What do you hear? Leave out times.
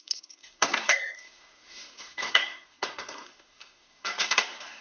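Metal engine parts and hand tools clinking and clanking while components are unbolted and pulled off an engine. There are several separate sharp metallic knocks, some with a brief ring.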